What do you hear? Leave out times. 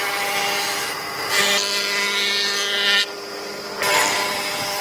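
Woodworking jointer and thickness planer running, their cutter heads planing boards: a steady machine whine with the hiss of cutting, changing abruptly several times.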